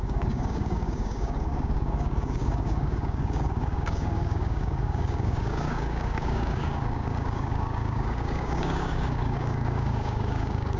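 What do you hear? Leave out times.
Motorcycle engine running steadily while riding a rough off-road trail.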